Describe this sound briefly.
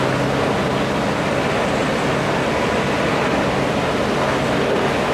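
Steady drone of diesel engines and colliery machinery running, an even noise with a level low hum underneath.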